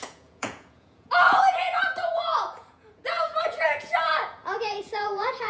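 Two sharp knocks about half a second apart: a hockey stick striking a small ball, then the ball hitting a hard surface. Loud excited shouting follows from about a second in.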